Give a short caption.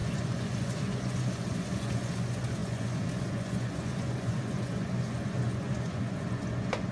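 Chopped onion sizzling steadily in hot oil in a nonstick frying pan while it is stirred with a wooden spatula, with a few sharp clicks of the spatula against the pan. A steady low hum runs underneath.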